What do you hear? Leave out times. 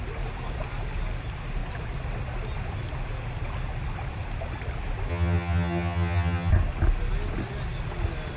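River water lapping and trickling against the hull of a small open wooden boat, with a low rumble underneath.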